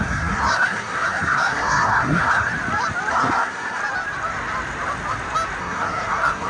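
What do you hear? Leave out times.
Flock of Canada geese honking.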